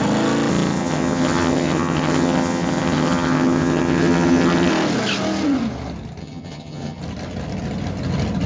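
A Ford Fairlane drag car's engine held at high revs on the starting line, its pitch wavering. About five seconds in, the pitch rises sharply at the launch, and the sound fades as the car pulls away. A lower, steadier engine sound builds again near the end.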